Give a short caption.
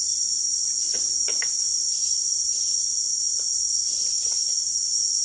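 Steady, high-pitched chorus of forest insects.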